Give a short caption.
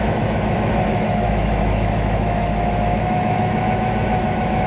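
Duramax diesel pulling truck's engine running loud and steady, heard from inside the cab.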